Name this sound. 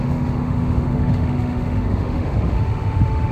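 diesel engine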